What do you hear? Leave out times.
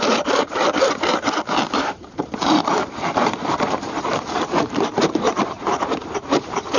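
Hand saw cutting through a soft, fibrous banana trunk in quick back-and-forth strokes.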